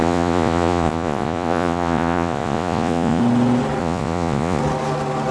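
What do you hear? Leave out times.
Buggy engine running steadily while driving.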